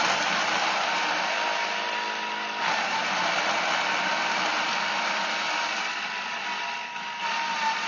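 Thermomix food processor's blade running at speed 6, chopping a full bowl of raw carrot, onion, tomato, zucchini, celery and herbs: a loud, steady motor whir with a high hum over the churning of the pieces.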